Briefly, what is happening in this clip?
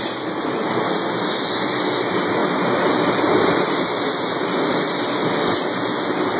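Water gushing and splashing steadily in an aloe leaf washing line: recirculating, churning water in the immersion washer tank and water spray jets over the brush rollers.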